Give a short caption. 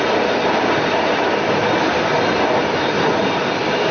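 Freight wagon running at speed: steel wheels on the rails make a steady, loud noise.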